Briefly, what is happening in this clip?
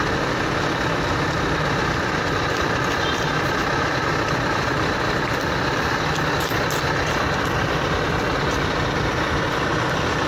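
Heavy prime mover truck's diesel engine running as it slowly hauls a train car on a low-loader trailer, with steady road noise.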